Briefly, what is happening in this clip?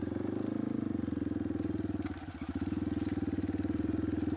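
A few sharp clicks.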